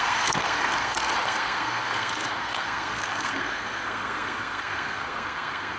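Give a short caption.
Steady rushing noise of an urban street, slowly fading.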